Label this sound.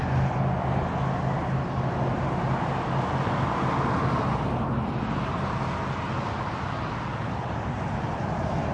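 airplane engine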